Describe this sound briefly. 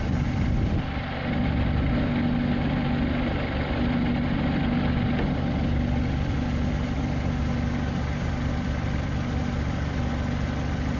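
An engine idling steadily: a continuous low hum that holds the same pitch throughout.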